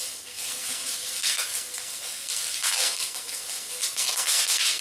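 Packaging rustling and crinkling as an item is unwrapped by hand, with a quick run of louder crinkles near the end.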